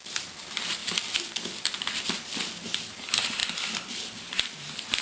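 A sheet of paper being rolled over in narrow folds along one edge and pressed flat by hand against a tabletop: soft rustling with many small, irregular clicks and taps.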